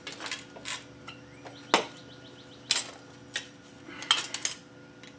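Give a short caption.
Metal hand tools and drum-brake parts clinking and clanking on a concrete floor as they are handled, picked up and set down: about a dozen sharp, irregular knocks.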